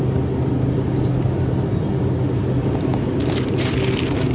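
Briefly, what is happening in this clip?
Steady mechanical hum of a supermarket's refrigerated drinks cabinet, holding one pitch.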